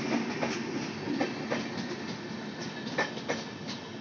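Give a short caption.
Rajdhani Express passenger coaches rolling slowly past, a steady rumble with frequent sharp clicks as the wheels run over the rail joints.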